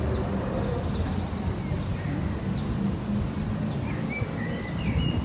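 Steady low outdoor rumble with faint bird chirps, a few short calls coming about four to five seconds in.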